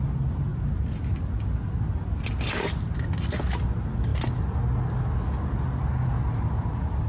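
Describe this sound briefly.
Outdoor ambience with a steady low rumble and a steady high buzz of insects.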